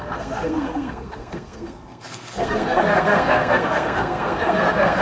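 A man's voice, laughing and talking, broken off briefly a little after two seconds in.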